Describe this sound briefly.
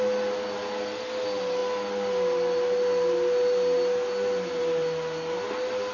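Upright vacuum cleaner running on carpet: a steady motor whine over a lower hum, the level rising and falling slightly as it is pushed back and forth.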